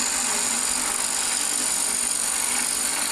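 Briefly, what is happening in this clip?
Wood lathe running while a turning tool cuts into the spinning wooden bowl blank, a steady cutting hiss as the blank is trued round.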